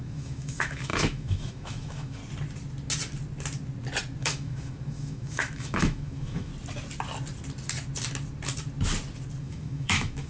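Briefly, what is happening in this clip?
Trading-card pack handling.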